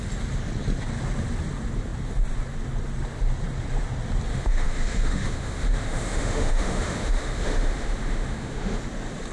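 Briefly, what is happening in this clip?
Sea waves washing and splashing against the boulders of a rock jetty, with gusting wind buffeting the microphone.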